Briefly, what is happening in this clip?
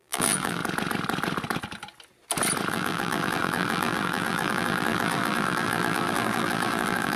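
Old two-stroke chainsaw engine running on wood gas from a gasifier, being pull-started over and over.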